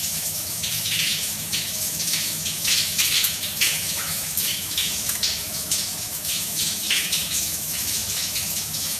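Shower head running, water hissing out of its scale-clogged holes in scattered jets and splashing onto a tiled floor. The spray is steady, with a constant flicker of splashes.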